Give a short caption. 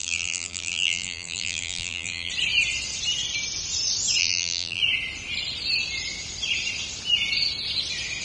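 Many songbirds chirping and trilling at once in a busy, unbroken chorus of high-pitched calls, some of them fast buzzy trills.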